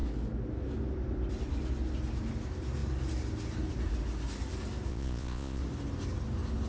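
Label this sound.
rumble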